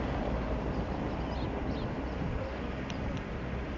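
Small open fishing boat's engine running at low speed as the boat motors slowly, a steady low hum.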